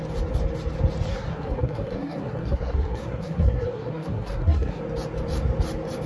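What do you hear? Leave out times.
Pencil sketching on paper: faint, short strokes repeated as lines are drawn.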